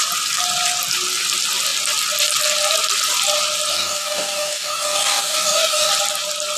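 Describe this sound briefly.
Coated okra deep-frying in hot ghee: a steady sizzling hiss full of small crackles and pops as more pieces are added to the oil.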